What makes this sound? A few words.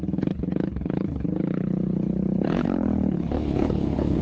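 ATV engine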